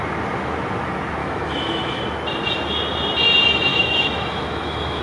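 Distant WAP-4 electric locomotive approaching with its train over a steady rumble. From about two seconds in its shrill horn sounds for roughly two and a half seconds, swelling partway through.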